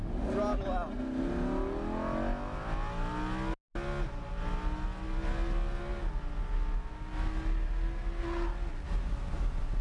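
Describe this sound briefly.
Lamborghini Huracán LP610-4's 5.2-litre V10 heard from inside the cabin as the car accelerates on track.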